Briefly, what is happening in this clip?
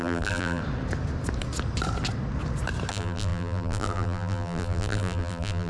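Pickleball rally.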